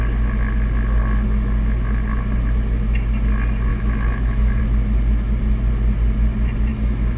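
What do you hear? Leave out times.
The Piper Navajo's twin piston engines and propellers running steadily, heard inside the cockpit as a constant drone.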